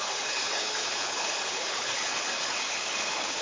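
Steady rushing hiss of running water and aeration in live-seafood tanks, with a faint hum and a thin high whine underneath.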